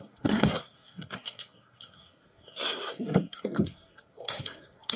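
Snails in coconut sauce being sucked and slurped noisily out of their shells, in several hissing pulls, with a few sharp clicks of shells being handled.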